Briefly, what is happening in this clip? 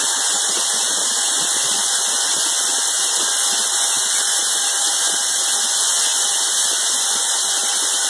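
Large Tesla coil firing arcs into the air from its top toroid.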